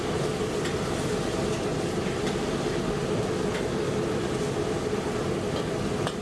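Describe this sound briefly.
Metal spatula scraping and clanking against a steel wok in irregular knocks while noodles are stir-fried, over a steady noise of the gas burner and frying.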